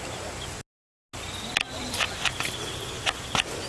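Dry leaves and twigs snapping underfoot on a hillside: about seven sharp, irregular crackles over a couple of seconds, over a faint steady high insect drone. The sound drops out to silence briefly about a second in.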